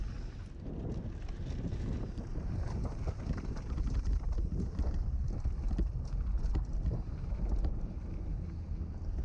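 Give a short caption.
Heavy wind buffeting on an action camera's microphone during a fast downhill mountain-bike descent, with a continuous low rumble. Tyres crunching over a loose gravel trail and the downhill bike rattling come through as many small clicks.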